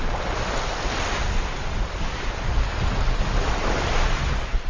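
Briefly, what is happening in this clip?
Strong wind buffeting the microphone over water rushing and splashing along a sailboat's hull as it sails fast through whitecapped seas in about 20 knots of wind.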